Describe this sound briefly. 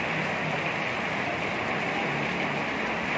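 Heavy rain falling steadily onto clay tile roofs and a wet paved courtyard, an even hiss with no letup.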